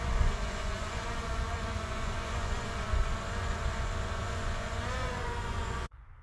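Small quadcopter drone's propellers whining steadily as it lifts off and hovers, the pitch rising briefly near the end as it climbs, over a low rumble of wind on the microphone. The sound cuts off abruptly about six seconds in.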